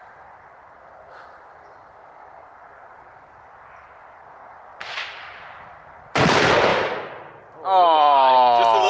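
A single shot from a large-calibre rifle about six and a half seconds in: a sudden, very loud crack that fades out over about a second, after a softer short noise a second earlier. A man's drawn-out exclamation follows near the end.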